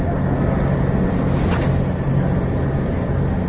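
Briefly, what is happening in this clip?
A steady low engine drone.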